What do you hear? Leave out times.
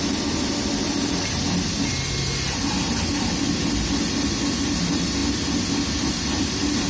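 Large-format 3D printer running a print: a steady whir of stepper motors and cooling fans.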